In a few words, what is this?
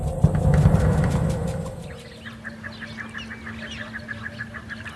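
duck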